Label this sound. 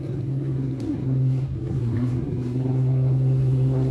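engine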